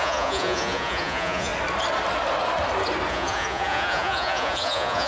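Steady crowd noise in a college basketball arena during live play, with a basketball being dribbled on the hardwood court.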